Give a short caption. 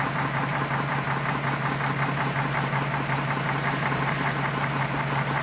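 Dump truck engine idling steadily.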